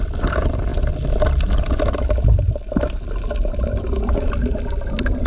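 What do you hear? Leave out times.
Muffled underwater water noise picked up by a diving camera's microphone: a continuous low rush and bubbling, with scattered knocks and clicks from gear being handled.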